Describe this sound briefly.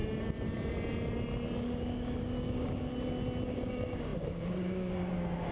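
BMB KF2 125 cc two-stroke kart engine heard onboard at racing speed, its pitch climbing steadily on the straights and dropping sharply several times as the driver lifts and brakes for corners.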